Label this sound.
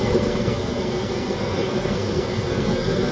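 boiling pot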